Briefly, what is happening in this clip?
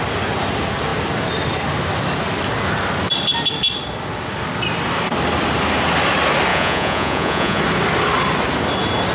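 Busy town street: motorcycles and other traffic passing steadily, with people's voices in the background. The background changes abruptly a few times.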